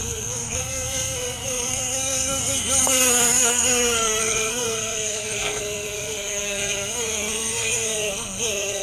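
Traxxas T-Maxx RC truck's small nitro two-stroke glow engine running with a high-pitched whine whose pitch wavers up and down with the throttle, louder and higher for about a second around three seconds in.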